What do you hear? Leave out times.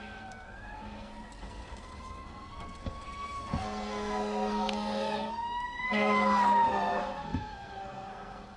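Fire truck siren wailing, slowly rising and falling in pitch.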